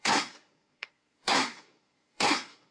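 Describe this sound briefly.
Fort-12G gas pistol firing ten 9 mm P.A.K. Ozkursan blank rounds, each a sharp report.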